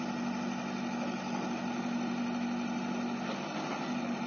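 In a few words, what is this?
tractor engine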